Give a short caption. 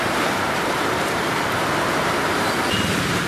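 Heavy monsoon rain pouring onto a street and the puddled road, a steady, even hiss.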